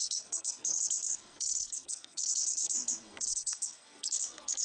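Japanese wagtail chick giving shrill, rapid, high-pitched chirps in short bursts, one after another: a young hand-reared chick calling for attention and food.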